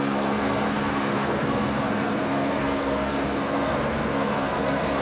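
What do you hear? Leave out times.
A siren in fast yelp mode.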